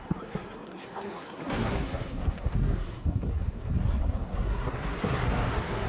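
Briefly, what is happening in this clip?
Wind buffeting the camera microphone over small surf washing in.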